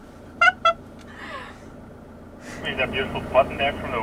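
Voices: two short spoken calls near the start, then talking from about two-thirds of the way in, part of it over walkie-talkies, with a low steady hum underneath.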